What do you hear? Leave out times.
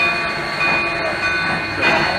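Steam rotary snowplow train rolling slowly past on narrow-gauge track: steady mechanical running noise with several steady high-pitched tones over it.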